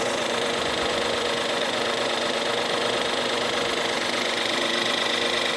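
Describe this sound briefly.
Ford 1.6L EcoBoost turbocharged four-cylinder engine idling steadily just after its timing belt and water pump were replaced and it was retimed; it runs smoothly.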